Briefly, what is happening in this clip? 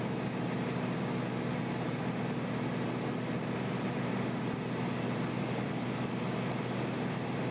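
Light airplane's piston engine and propeller droning steadily in cruise, heard from inside the cabin with a constant rush of air noise. Pitch and level hold without change.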